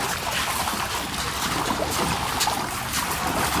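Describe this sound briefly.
Water splashing and sloshing in shallow plastic kiddie pools as several dogs wade and move about in them: many small splashes in quick succession, at a steady level.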